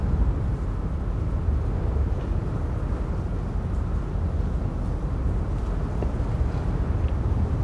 Punto Franco Nord, Trieste, Italy - derelict workshop, night, wind
wind heard within a abandoned workshop bulding at night
10 September 2013